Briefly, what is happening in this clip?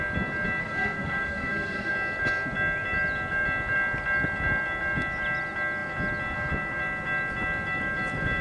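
Level crossing warning bells ringing steadily, a clear ringing held without a break. Beneath it is the low rumble of an SSR freight train's diesel locomotives approaching, with wind buffeting the microphone.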